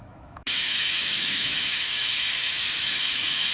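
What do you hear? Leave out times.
Steam locomotive venting steam.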